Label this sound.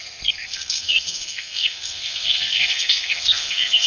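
birds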